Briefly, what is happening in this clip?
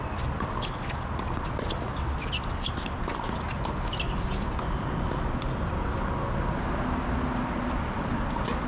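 Tennis balls being struck and bouncing in a doubles rally.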